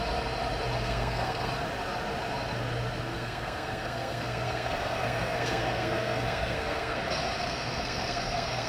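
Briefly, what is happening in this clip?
Model trains running on a museum layout: a steady mechanical hum and rumble of locomotives and wheels on track.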